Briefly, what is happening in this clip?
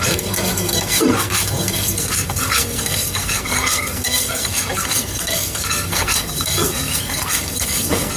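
Two steel spatulas scraping and clicking on a flat steel teppanyaki griddle while a small pile of finely chopped food sizzles in oil and is tossed until golden. There is a steady sizzle with frequent short metal taps and scrapes throughout.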